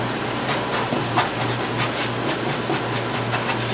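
Felt-tip Sharpie marker writing on paper: a string of faint, short strokes as words are written out.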